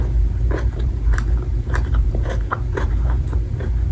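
A person chewing fried food with the mouth closed, close to the microphone: soft crunches and wet mouth clicks several times a second, over a steady low hum.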